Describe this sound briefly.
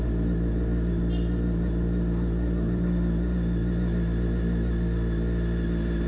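Sport motorcycle engine running steadily at low road speed under the rider.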